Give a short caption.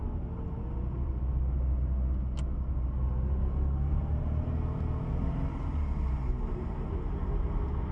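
Steady road and engine noise of a moving car.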